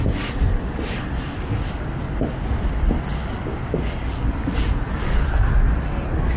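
Footsteps scuffing on pavement at an even walking pace, about two steps a second, over a steady low outdoor rumble.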